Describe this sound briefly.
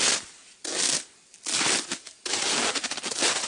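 Footsteps crunching on frozen snow crust.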